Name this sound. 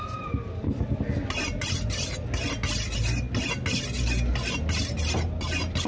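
knife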